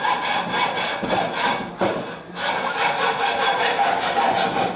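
Hand tools working aluminum tubing: repeated back-and-forth rasping strokes of metal cutting or filing, with a short pause about two seconds in.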